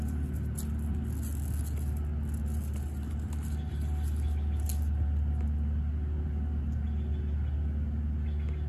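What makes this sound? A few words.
rumble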